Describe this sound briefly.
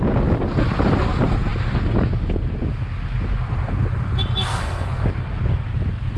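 On-board sound of a motorcycle riding among traffic.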